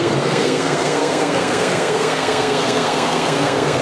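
A pack of IMCA Modified dirt-track race cars running together at racing speed, their V8 engines overlapping. Several engine notes rise and fall against each other as the drivers work the throttle through the turn and down the straight.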